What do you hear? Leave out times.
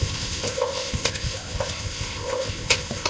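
Chopped onion sizzling in hot oil in a non-stick pot, stirred with a wooden spoon that knocks and scrapes against the pan many times.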